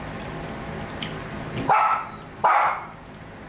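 A dog barking three times, short sharp barks roughly a second apart in the second half.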